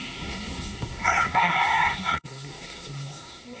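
A rooster crowing once, a little over a second long, starting about a second in and cut off abruptly.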